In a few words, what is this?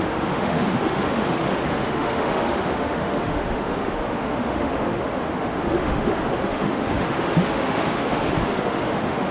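river rapids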